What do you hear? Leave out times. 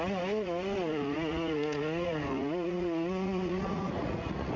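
2003 Yamaha YZ125 two-stroke dirt bike engine at hard riding, heard from on the bike. Its pitch rises and falls again and again as the rider works the throttle and shifts, with some short stretches held at a steady pitch.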